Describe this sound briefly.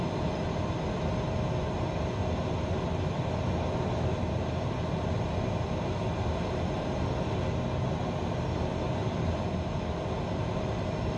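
Aero L-29 Delfín jet trainer in flight, heard from inside its cockpit: the single turbojet running steadily, mixed with the rush of air over the canopy, and a constant whine held at one pitch.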